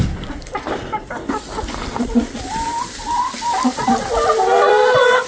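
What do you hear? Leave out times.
Chickens clucking and calling in drawn-out, wavering phrases, with a few sharp knocks in between.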